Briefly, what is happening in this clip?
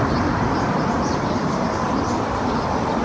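Outdoor urban ambience: a steady wash of distant traffic noise and indistinct voices of a crowd.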